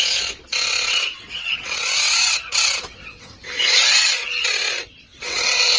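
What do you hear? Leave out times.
A mixed flock of captive parrots and parakeets calling: loud, shrill calls one after another with only short breaks.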